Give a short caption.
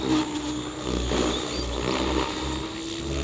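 Male Siberian rubythroat singing in short, irregular phrases over a steady mechanical drone with an even hum and a gusty low rumble of wind on the microphone.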